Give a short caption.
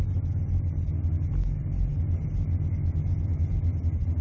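A 1980 Chevrolet Corvette C3's V8 engine running with a deep, steady rumble.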